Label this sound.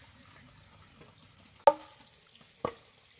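wood chopping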